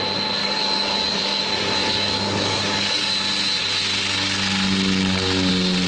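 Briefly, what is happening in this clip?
Hawker Siddeley HS 748 turboprop at take-off power rolling along the runway: a loud, steady high whine from its Rolls-Royce Dart engines over the propeller roar.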